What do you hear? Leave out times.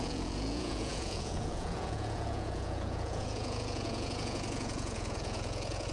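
Ural Tourist sidecar motorcycle's flat-twin engine running steadily while riding over rough field tracks.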